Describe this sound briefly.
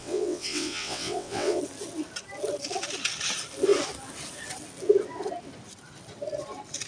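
Dry sand-cement chunks crumbled in the hands.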